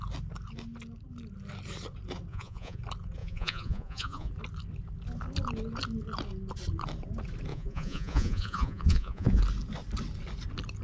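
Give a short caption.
Close-up chewing and wet mouth noises of a person eating fish curry and rice by hand, with scattered crunches and smacks.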